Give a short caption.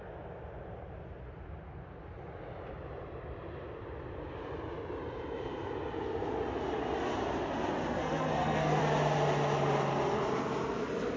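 A business jet on final approach.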